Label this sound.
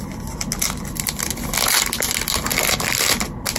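foil wrapper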